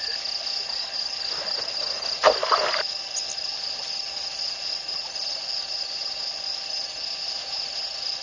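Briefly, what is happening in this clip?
Night insect chorus: crickets trilling steadily at a high pitch.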